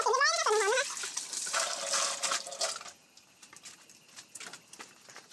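A dog whines once, a wavering high cry lasting about a second, at the start. Then a kitchen knife chops herbs on a wooden chopping block, first a brief scraping hiss and then faint light taps.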